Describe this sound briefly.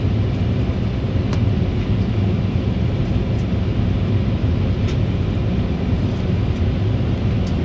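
Cabin noise inside an Embraer 190 airliner at taxi: a steady low rumble from its CF34 turbofan engines at low thrust, with a few faint clicks.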